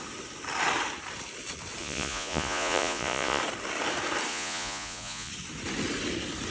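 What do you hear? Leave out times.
Wind rushing over the phone microphone while skiing downhill, mixed with the hiss and scrape of skis on packed, groomed snow. The noise swells and fades in waves.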